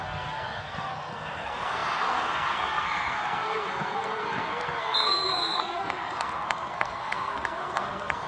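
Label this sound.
crowd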